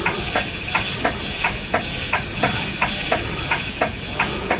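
Brass anniversary clock ticking fast and faint, about three ticks a second in an alternating tick-tock. The clock is running on its own although it has not been wound, and the owner says its rotating ball pendulum has stopped spinning.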